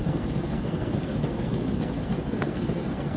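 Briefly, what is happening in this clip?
The steam engine of the steam launch Consuta running steadily under way, a low churning rumble with a constant hiss of steam over it.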